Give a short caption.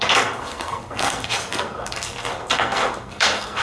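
Small fuel-line fittings and adapters being handled at the fuel pump: about six short bursts of light clatter and rustle with quiet gaps between them.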